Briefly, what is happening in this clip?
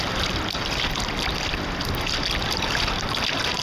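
Wind buffeting the microphone: a steady low rumble with crackle over it.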